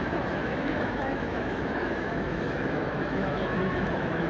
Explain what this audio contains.
Soundscapes > Indoors
Walla people Dutch intern shopping mall Hoog Catharijne 2 2026-01 HZA
iPhone 6 stereo recording of walla of Dutch crowd in a large shopping mall (Hoog Catharijne) in Utrecht, the Netherlands.